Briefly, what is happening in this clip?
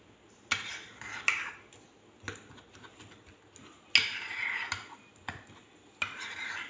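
A metal spoon stirring and scraping a thick mayonnaise-based sauce in a small ceramic bowl.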